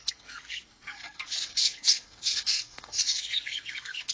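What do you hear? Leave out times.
Budgerigars chattering and warbling in courtship, a continuous run of rapid chirps and squawks.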